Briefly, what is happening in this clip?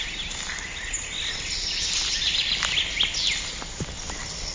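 Forest ambience.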